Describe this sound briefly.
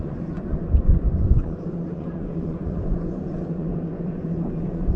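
Steady low hum of a boat's electric trolling motor, with water and wind noise and a few short low thumps.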